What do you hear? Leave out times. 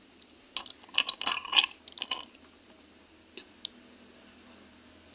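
Metal spoon clinking and scraping against a glass sauce bowl and a steel plate as tomato sauce is spooned out and spread on pizza dough.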